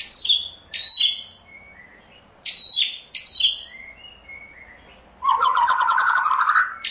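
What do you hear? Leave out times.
White-rumped shama singing loudly.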